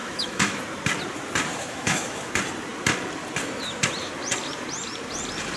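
Sharp knocks repeating about twice a second over steady outdoor hiss, with short high chirps in the background in the second half.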